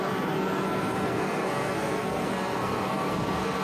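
Steady noise of a building's dryer exhaust fan: an even rush of air with a low hum under it.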